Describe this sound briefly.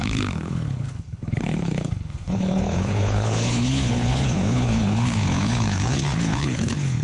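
Dirt bike engine revving up and down over and over as the rider works the throttle on a steep dirt hill climb.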